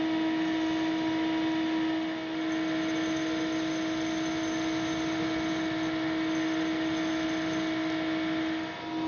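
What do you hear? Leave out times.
Hoover Hooverette model 2944 vacuum cleaner running steadily, a strong hum with a high whine, as its hose and metal wand pick up dry debris from a carpet.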